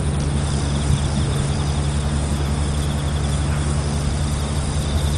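Insects trilling steadily in grassland, a fast high pulsing, over a low steady hum.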